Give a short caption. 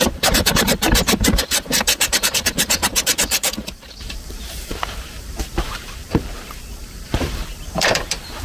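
Work on the front grille panel of a Volkswagen van.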